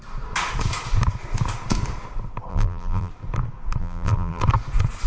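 Airsoft gunfire in an indoor arena: scattered sharp cracks of shots, irregularly a second or less apart, over repeated low thuds of footsteps on a concrete floor.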